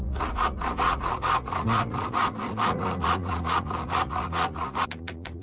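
Hand saw cutting through wood with quick back-and-forth strokes, about four a second. The strokes turn sharper and quicker near the end.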